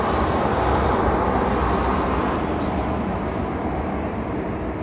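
Steady rumble of distant road traffic from the roadway below, easing slightly toward the end.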